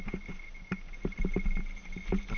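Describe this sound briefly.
Mountain bike rolling over bumpy dirt and grass singletrack, its frame and parts rattling with frequent sharp knocks from the bumps.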